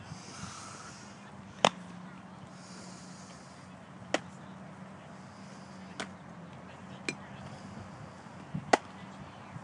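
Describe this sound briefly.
A baseball popping into leather gloves during a game of catch.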